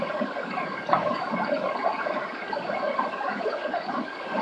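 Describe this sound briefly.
A shallow rocky stream running over stones.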